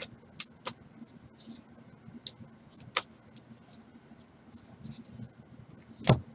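Stack of 2018 Topps baseball trading cards being thumbed through one card at a time, each card flicking off the pile with a short, crisp click at irregular intervals. Two louder snaps come near the end.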